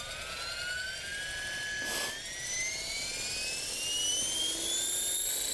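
Blade 330S electric flybarless RC helicopter spooling up on the ground before lift-off: the brushless motor and rotor give a whine that climbs steadily in pitch as the head speed builds. There is a brief rush of noise about one and a half seconds in.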